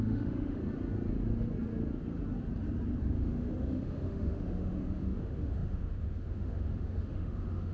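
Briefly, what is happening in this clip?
City street traffic.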